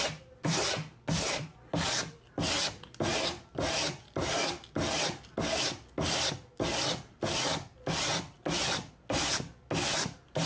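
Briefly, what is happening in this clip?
Sandpaper on a hand block scraped back and forth along a hand-forged steel sword blade, hand sanding to blend the grinder marks into a uniform finish.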